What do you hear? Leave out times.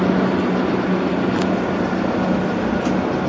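Steady mechanical hum with a held low tone.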